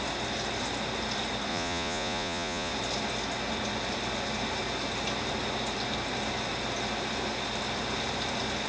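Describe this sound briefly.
Oat-and-flour-coated chicken pieces frying in hot oil in a pan: a steady sizzle with a couple of small pops.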